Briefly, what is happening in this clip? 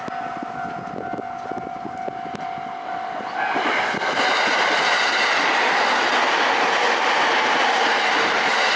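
Two JR Utsunomiya Line electric commuter trains pass one after the other, each with a rumble and the clatter of wheels over rail joints.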